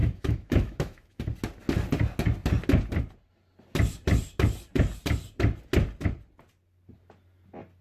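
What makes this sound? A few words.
punching bag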